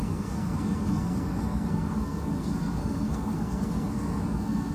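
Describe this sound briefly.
Steady low rumble of cabin noise inside a Boeing 757-232 airliner: engines and airflow heard through the fuselage, even in level, with a faint steady hum above it.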